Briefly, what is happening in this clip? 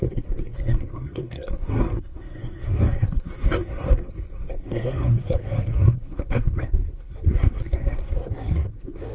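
Underwater handling noise from a dive handcam in its housing: a continuous, uneven low rumble with frequent small knocks and scrapes as the housing rubs and bumps against the diver's gear.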